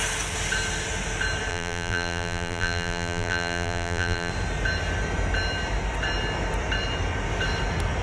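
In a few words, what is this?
bell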